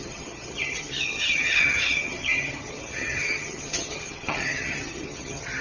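Birds chirping: a quick run of short, high, falling chirps about a second in, then fainter calls. A few sharp clicks come from a spatula against a steel plate.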